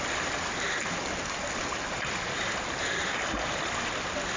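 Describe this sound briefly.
Steady rush of river water.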